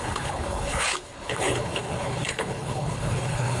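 Metal hand tools being handled: a few light clicks and one louder clatter about a second in, over a steady low hum.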